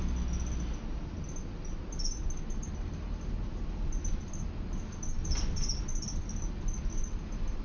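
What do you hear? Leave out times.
Inside an Optare Solo midibus under way: a steady low engine and road rumble, with frequent short high squeaks and rattles from the interior fittings and an occasional sharp clunk over bumps.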